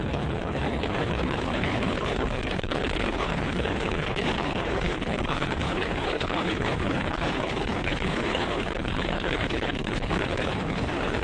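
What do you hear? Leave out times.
Snowmobile engine running steadily at speed, with wind rushing over the microphone.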